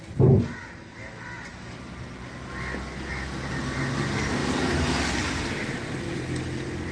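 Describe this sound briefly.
Road traffic: a vehicle passing.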